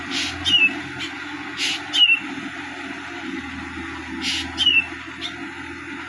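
Diesel engine of a Sonalika DI-50 tractor running steadily under load at a distance, driving a rotary tiller through field stubble. Over it a bird calls three times, each a harsh note followed by a quick falling whistle, about every two seconds.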